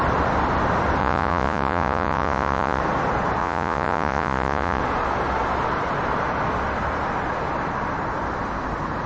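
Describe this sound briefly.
City street traffic ambience.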